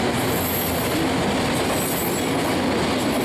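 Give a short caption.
Enclosed autorack freight cars rolling past close by: a steady rumble and rattle of steel wheels on the rail, with brief high-pitched wheel squeals coming and going.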